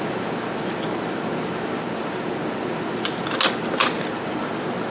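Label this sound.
paper sticker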